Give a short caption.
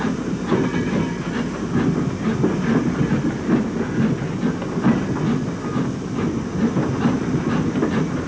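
A steam train of a small tank engine and wooden wagons running along the rails, a steady rumble with constant rattling and clicking of wheels on the track and some steam hiss.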